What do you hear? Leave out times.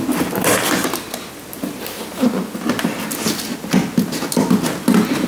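Scissors snipping through the cardboard tabs of a retail box, a run of irregular crisp snips and clicks with cardboard rustling and creaking between them.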